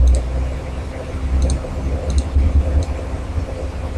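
Computer mouse buttons clicking about four times, each click a quick press and release, over a low steady rumble.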